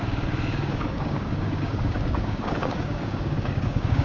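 A vehicle's engine running steadily with road noise while travelling along a road, growing louder near the end.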